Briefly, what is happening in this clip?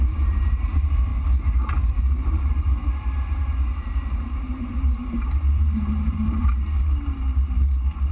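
Off-road vehicle engine running at low trail speed, its pitch rising and falling again and again as the throttle changes, under a heavy low rumble on the microphone.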